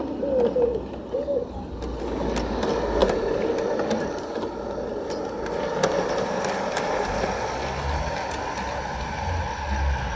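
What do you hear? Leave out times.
Accucraft County Donegal diesel railcar models running on garden-railway track: a steady motor-and-gear hum with scattered sharp clicks of the wheels over the rail joints.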